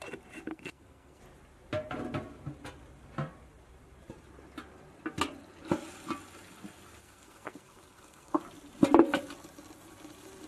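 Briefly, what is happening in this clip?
Hands mixing flour in a stainless steel bowl.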